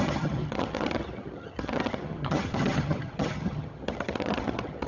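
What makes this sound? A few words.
fireworks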